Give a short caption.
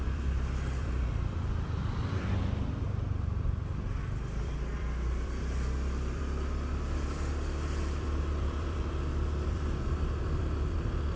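Yamaha Neo scooter's engine running on the road, steady for most of the stretch.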